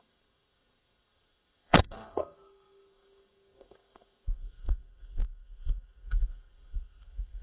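A single shotgun shot about one and a half seconds in, with a brief ringing tail, bringing down a flying pheasant. From about four and a half seconds in come walking footsteps on snowy ground, about two a second, over a heavy low rumble on the body-worn camera.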